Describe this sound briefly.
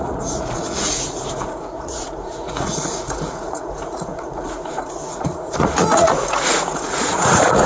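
Steady low cabin rumble of a Ford SUV rolling slowly.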